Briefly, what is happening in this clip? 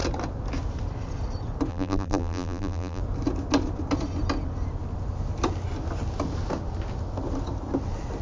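Hand handling of electrical wires being routed and pushed into the terminal block of a solar monitoring enclosure: irregular small clicks, ticks and rustles over a steady low hum.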